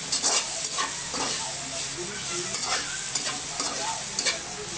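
Metal spatula scraping and knocking against a wok in repeated strokes as meat is stir-fried, over a steady sizzle of frying oil.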